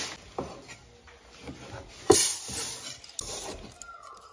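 Chinese cleaver cutting meat on a wooden cutting board: a few irregular knocks of the blade on the board, one about halfway through much louder than the rest.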